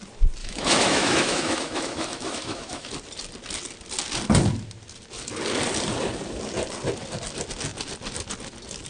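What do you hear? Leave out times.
Roasted peanut halves being tipped from a dish into a clear plastic bag: the bag crinkles and the peanuts rattle in long rustling stretches, broken by a few sharp knocks.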